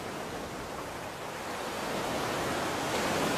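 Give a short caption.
Ocean surf.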